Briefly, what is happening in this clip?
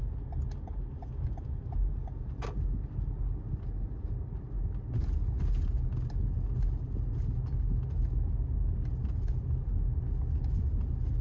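Car cabin noise while driving, a steady low rumble of road and engine.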